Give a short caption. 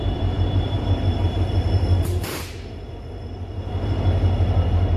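A WDP-4B diesel-electric locomotive with a 16-cylinder two-stroke EMD 710 engine and its coaches pulling into a station platform: a steady low engine drone with a high, steady wheel-and-brake squeal as the train slows.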